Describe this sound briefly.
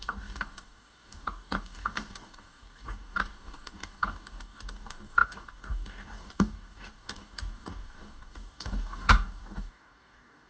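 A silicone spatula stirring thick custard cream in an enamel saucepan: irregular scrapes and knocks against the pan with soft, sticky sounds from the thickened cream.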